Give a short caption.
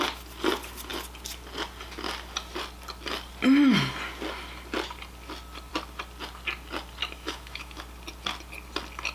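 Close-up chewing of crunchy breaded oven-fried shrimp, with many small crisp crunches throughout.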